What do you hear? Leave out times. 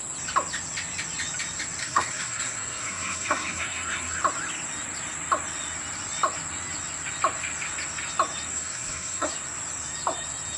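Male watercock calling.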